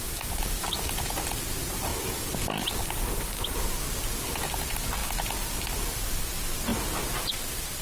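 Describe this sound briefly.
Icelandic hen and her chick in a brooding crate.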